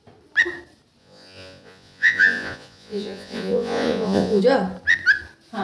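A bulbul calling: short, sharp chirps that drop in pitch, one about half a second in, a quick pair near the middle and another pair near the end. A low voice murmurs between the chirps.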